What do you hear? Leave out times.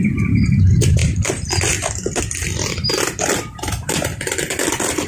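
Dry outer sheath of a felled banana trunk crackling and tearing as it is pulled away by hand.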